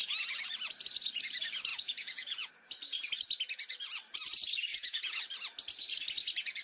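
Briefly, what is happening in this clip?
Lesser whistling ducks calling as a flock in a bird-lure recording: many overlapping high whistles that fall in pitch, almost unbroken.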